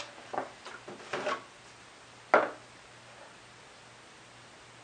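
A plastic gallon milk jug being handled and poured into a plastic cup: a few light clunks and knocks, then one sharp, loud thump about two and a half seconds in as it is set down on the desk.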